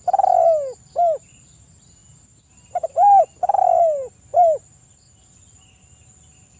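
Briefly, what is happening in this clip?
Spotted dove cooing.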